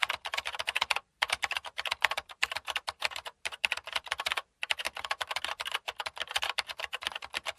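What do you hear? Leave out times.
A dog's front paws digging fast in loose dirt: a rapid stream of scratches, broken by a few short pauses.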